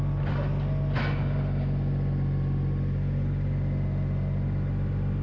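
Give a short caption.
A vehicle engine running steadily at an even speed, with a few short knocks.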